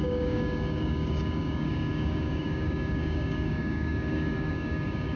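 Cabin noise of an Airbus A320 climbing just after takeoff: a steady, loud rumble of jet engines and airflow, with several steady whining tones above it.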